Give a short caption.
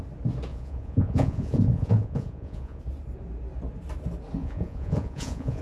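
Cardboard box being handled: flaps pushed open and folded back with a series of dull thumps and scrapes, and paper rustling as the warranty card and manual are pulled out.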